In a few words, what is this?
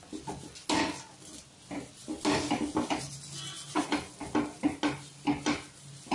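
spoon on griddle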